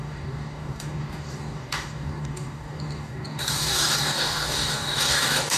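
Cordless drill-driver driving T15 Torx screws into plastic trim: the motor whirs in a run of about two seconds starting roughly three and a half seconds in, ending with a click near the end.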